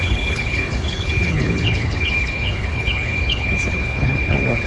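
Outdoor garden ambience: a small bird gives a quick run of short chirps, about three a second, in the middle, over a steady high-pitched tone and a low background rumble.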